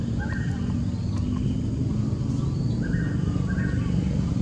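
Birds chirping in two pairs of short, flat notes, one pair at the start and one about three seconds in, over a steady low rumble.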